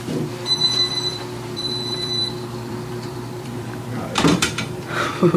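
Hoveround power wheelchair running with a steady low motor hum, with two long high beeps about half a second in and a loud knock about four seconds in.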